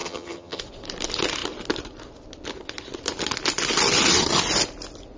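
Shiny wrapping paper crinkling and being torn off a present by hand, with many short crackles and a long, loud rip in the second half.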